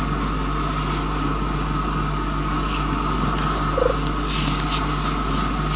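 Domestic cat purring steadily, recorded close up, over a steady low hum.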